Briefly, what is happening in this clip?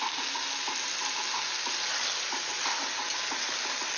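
Diced potatoes sizzling in a hot oiled pan.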